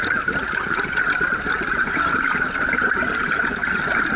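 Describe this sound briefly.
Underwater sound through a dive camera's housing.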